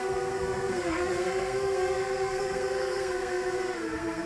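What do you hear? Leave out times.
Quadcopter drone's electric motors and propellers whining steadily, heard from the drone's own onboard camera.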